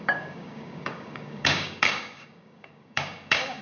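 Kitchen knife striking garlic cloves on a wooden cutting board, about seven sharp, irregular knocks as the garlic is smashed and chopped.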